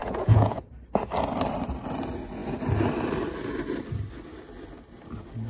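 Crinkling, tearing and scraping as masking tape and wax paper are worked off a styrofoam surface by hand, with fingers rubbing the foam; the sound briefly drops out about half a second in.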